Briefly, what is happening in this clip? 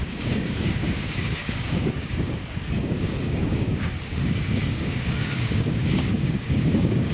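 Gusty wind buffeting the microphone, with stretches of steady hiss from steam locomotives standing in steam.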